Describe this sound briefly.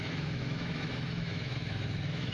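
Classic motorcycle engines running, revving and pulling away one after another, with voices in the background.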